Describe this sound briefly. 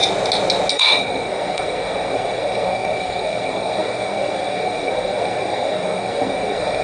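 Aluminium soda can's pull tab being worked open.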